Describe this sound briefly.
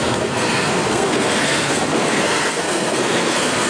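Norfolk Southern intermodal freight train's container and trailer flatcars rolling past close by: a loud, steady rush of wheels on rail that does not let up.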